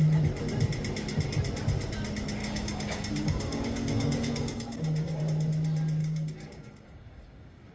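Pedestrian crossing signal giving its rapid ticking walk signal, several ticks a second. A loud low steady drone sounds over it at the start and again about four and a half seconds in, and the ticking stops near the end.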